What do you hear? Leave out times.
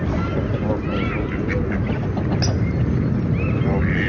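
Canada geese and ducks calling at scattered moments, with short honks and quacks, over steady low background noise.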